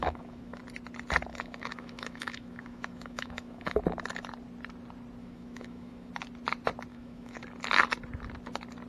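Plastic wrapper of a Donruss baseball card pack crinkling and crackling in the hands as it is torn open, in short, irregular crackles. A faint steady hum sits underneath.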